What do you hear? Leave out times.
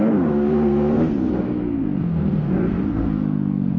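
Yamaha YZ250F motocross bike's four-stroke single-cylinder engine revving hard and dropping back again and again as the rider accelerates, shifts and rolls off through the track's turns, heard from a helmet-mounted camera.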